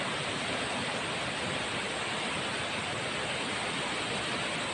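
Brown, storm-swollen floodwater pouring over a concrete dam and churning into white water below, a steady loud rush with no letup.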